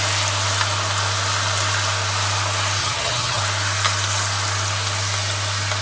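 Thin sheet of hojuela dough deep-frying in hot oil in a pan, a steady sizzle, with a few faint clicks as a metal slotted spoon ladles oil over it. A low steady hum runs underneath.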